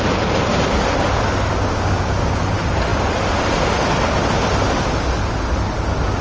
the waves, traffic sound
Sony PCM D50